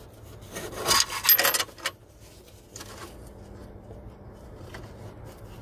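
Fingers and a bolt scraping and rubbing against a metal bracket while a bolt is worked into place by hand: one scraping rub about half a second in, lasting about a second, then fainter handling noises.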